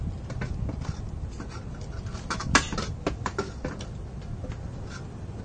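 Scattered light clicks and scrapes of a plastic bracket and a small screw being fitted by hand to a metal tripod leg, with one sharper click a little under halfway through.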